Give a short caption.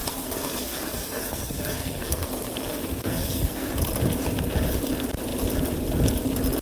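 Mountain bike rolling along a muddy dirt track.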